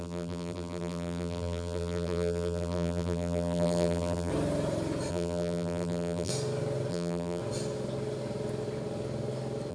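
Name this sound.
vehicle engine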